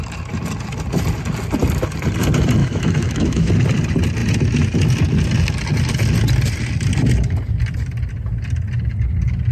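Wind buffeting the microphone with a low rumble, mixed with small waves lapping on a gravel lakeshore. The higher hiss and crackle thin out about seven and a half seconds in, leaving mostly the low wind rumble.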